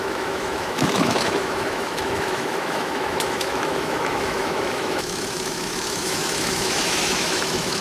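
Bicycle rolling along a paved path, heard from a camera mounted on the bike: steady tyre and wind noise with a faint steady hum, and a couple of sharp knocks about a second in.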